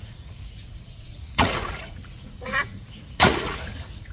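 Two sharp knocks about two seconds apart from a wooden toy hammer swung at hanging water balloons, with a brief squeak between them.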